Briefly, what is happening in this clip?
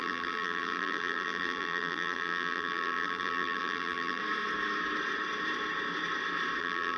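Ruston Class 37 diesel engine sound played by a model locomotive's DCC sound decoder through an EM1 speaker. It comes on suddenly.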